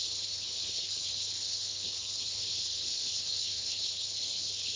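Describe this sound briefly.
Steady, high-pitched insect chorus, a continuous hiss that holds at one level without a break.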